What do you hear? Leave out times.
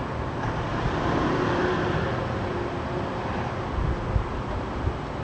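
Distant night-time city noise.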